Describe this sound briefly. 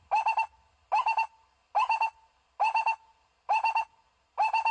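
Barbet call.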